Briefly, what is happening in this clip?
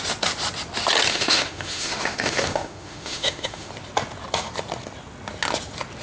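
White cardboard product box being unpacked by hand: irregular rustles, scrapes and light taps of cardboard and paper as the box is opened and its inner tray and paper insert are taken out.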